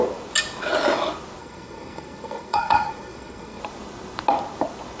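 A few light knocks and clinks of a glass measuring cup and a saucepan as heavy cream is poured from the cup into the pot, with a short soft pouring sound about a second in.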